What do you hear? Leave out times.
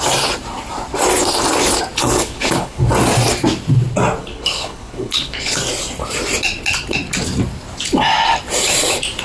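Wooden chopsticks clicking and scraping against a ceramic bowl as a person eats from it, with eating noises at the bowl's rim.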